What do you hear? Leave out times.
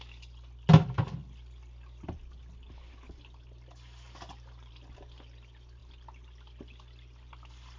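Water splashing and trickling as gold paydirt is washed, with small clicks of gravel and stones.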